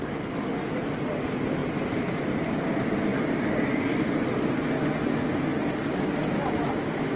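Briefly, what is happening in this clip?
Three-rail O gauge model train rolling past on the layout.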